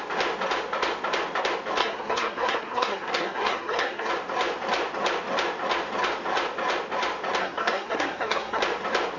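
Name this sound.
power hammer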